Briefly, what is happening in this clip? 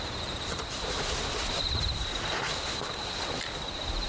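Insects chirping in a steady pulsing trill, with scattered knocks and rustles of gear being packed onto a wooden shelf.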